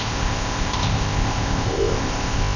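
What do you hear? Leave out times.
A few faint computer mouse clicks, some in quick pairs, over low background hiss.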